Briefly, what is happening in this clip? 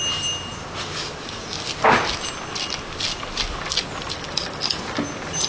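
Large knife peeling and cutting a raw green papaya and scraping out its seeds, heard as soft scrapes and small clicks.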